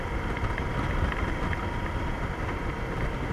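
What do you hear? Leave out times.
Yamaha DragStar Classic's V-twin engine running steadily while cruising, mixed with wind and road noise.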